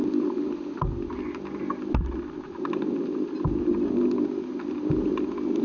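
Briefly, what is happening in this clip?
Underwater camera recording through its housing.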